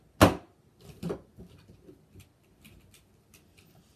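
A loud sharp smack about half a second in, then lighter plastic knocks and clicks as wrestling action figures are handled on a toy wrestling ring.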